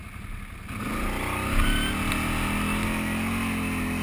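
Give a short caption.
Can-Am Renegade 800 ATV's V-twin engine under way on a rough trail, revving up and down with the throttle.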